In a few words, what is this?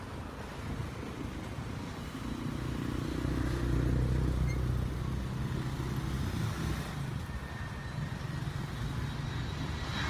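jet airliner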